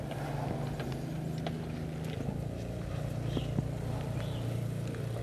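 A motor running steadily, a low even drone, with a few faint ticks and clicks over it.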